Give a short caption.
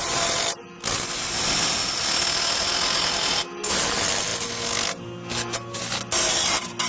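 Bowl gouge cutting the outside of a spinning sapele bowl blank on a wood lathe: a dry, hissing scrape of wood being shaved, which stops and starts many times, over the lathe motor's steady hum.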